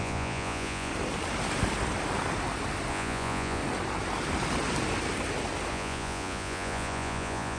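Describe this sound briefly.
Shallow sea surf washing in and breaking into foam, a steady rush of water.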